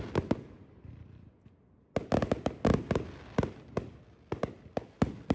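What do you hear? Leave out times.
Fireworks going off: rapid runs of bangs and crackling reports in several volleys.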